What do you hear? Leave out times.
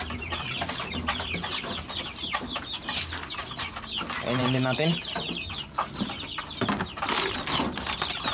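Chickens and chicks calling in their coops.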